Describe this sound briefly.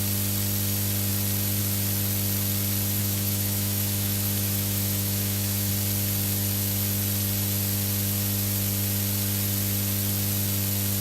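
Steady electrical hum, strongest in a low buzz with a fainter tone above it, over a light hiss and a thin high whistle; no race sounds are heard.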